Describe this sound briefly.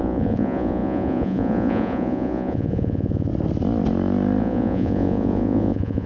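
Dirt bike engine running and being revved.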